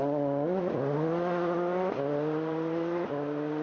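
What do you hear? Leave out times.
Rally cars at full throttle on a gravel stage, engines revving hard and shifting up through the gears, the pitch climbing and dropping back at each change.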